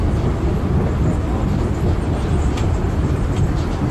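A Schindler escalator running: a steady low mechanical rumble, with a few faint clicks in the second half.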